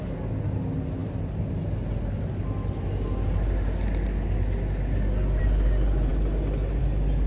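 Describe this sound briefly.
Night street ambience.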